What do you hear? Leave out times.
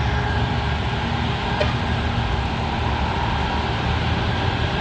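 Heavy truck engines running on the road amid steady traffic noise.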